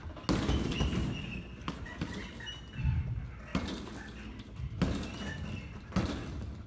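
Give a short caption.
Gloved punches landing on a hanging heavy bag: irregular thuds in quick combinations with short pauses between them.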